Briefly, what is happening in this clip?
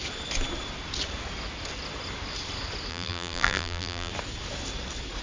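Shallow stream trickling over stones, with irregular steps, scuffs and knocks of someone walking on the rocks and gravel beside it.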